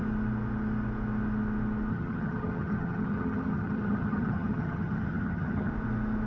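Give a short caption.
JCB Fastrac 4220 tractor's diesel engine running steadily under load as it drives along a snowy road pushing a front snow plow, a constant even drone.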